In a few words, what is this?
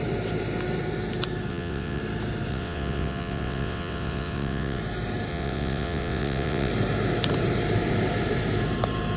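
tractor engine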